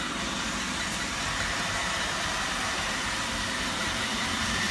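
Roomba robot vacuum running: a steady motor hum with a faint high-pitched whine.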